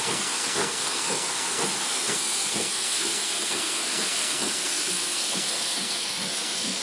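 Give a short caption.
GWR 45xx Small Prairie 2-6-2 tank locomotive No. 4555 pulling away with a train, with steady exhaust beats over the hiss of steam.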